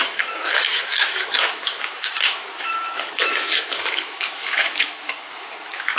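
A person chewing a mouthful of roasted peanuts, with a run of small irregular crunches. Near the end there is a short, louder rush of breath.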